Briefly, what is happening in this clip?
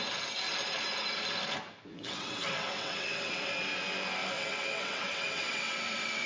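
Cordless drill boring a pilot hole into a truck's steel frame rail for a self-tapping screw: a short run, a brief stop.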